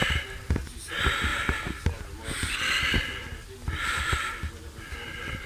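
A person breathing close to the microphone, a soft hiss about every second and a half, with faint knocks from a hand handling a heavy eyepiece.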